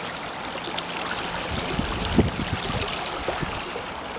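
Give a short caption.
Shallow stream running over a gravel bed: a steady rushing of water. Several short low thumps break in.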